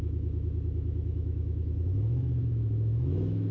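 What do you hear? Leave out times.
Chevrolet Colorado's swapped V8 through a hand-built titanium exhaust with a small bullet muffler, the truck accelerating hard.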